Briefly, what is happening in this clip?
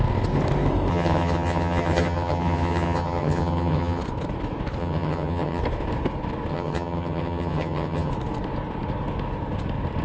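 Motorcycle riding along a dirt track: the engine runs steadily under a loud, uneven rumble of wind on the microphone.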